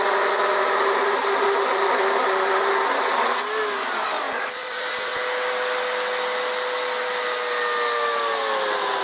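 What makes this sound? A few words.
chainsaw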